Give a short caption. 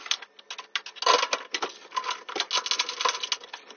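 Plastic handling noise: rapid, irregular clicks and crinkles from a small clear plastic parts bag and the washer's plastic console back panel.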